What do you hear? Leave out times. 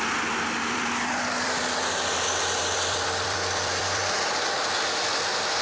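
Seismic vibrator trucks' engines and hydraulics running loud and steady, with a jet-like rushing sound.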